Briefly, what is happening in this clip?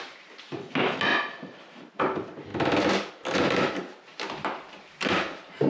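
Hand file stroking the wooden edge of a vanity cabinet's face frame.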